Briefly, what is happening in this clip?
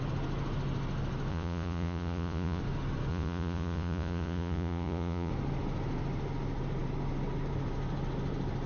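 Helicopter engine and rotor noise heard inside the cabin in flight.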